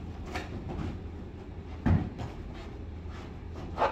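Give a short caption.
Kicks and punches landing on padded taekwondo sparring gear: a few sharp thumps and slaps.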